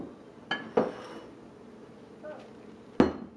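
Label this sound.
dishes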